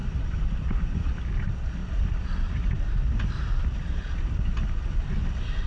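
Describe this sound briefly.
Steady wind rumble on the microphone aboard a swan pedal boat, with scattered faint knocks.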